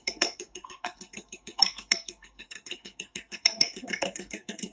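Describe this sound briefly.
A raw egg being beaten with a metal spoon in a small ceramic bowl.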